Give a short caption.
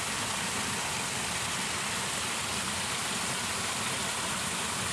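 Steady rushing noise of water pouring down a mud bank and splashing into a muddy pool.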